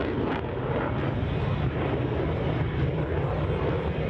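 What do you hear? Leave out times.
Loud, continuous jet noise from a USAF F-16 Fighting Falcon's single jet engine as the fighter flies past in a display.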